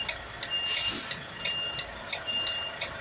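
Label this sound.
reversing alarm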